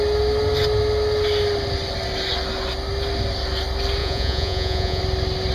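Shop vacuum running steadily with its hose nozzle drawn over a short-haired dog's coat, sucking up loose hair: a steady motor whine over airy hiss, the whine rising a little within the first second and settling back about two seconds in.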